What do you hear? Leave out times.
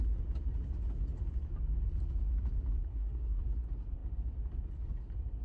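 Off-road vehicle's engine and drivetrain running with a steady low rumble, heard from inside the cab while driving a rough dirt trail.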